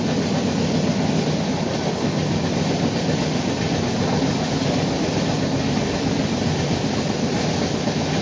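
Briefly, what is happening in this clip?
Loud, steady running noise of a moving passenger train's wheels on the rails, heard at an open coach window, while a goods train's wagons pass close alongside on the next track.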